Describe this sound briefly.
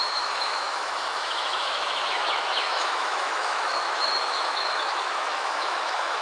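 Steady background noise with birds chirping at intervals: short high whistles and a couple of quick twittering trills.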